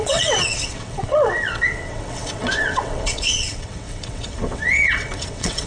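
A parrot giving a string of short squeaky chirps, each rising and then falling in pitch, with a harsher squawk just after the start.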